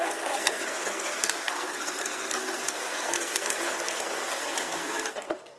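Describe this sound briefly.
Tyrolienne roughcast machine running, its spinning tines flicking mortar onto the rock wall, run with something in place of its usual hand crank: a steady mechanical clatter.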